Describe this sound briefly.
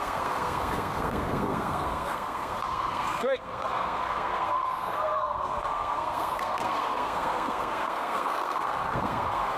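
Indoor ice hockey rink during play: skates scraping and sticks on the ice, with echoing distant calls from players.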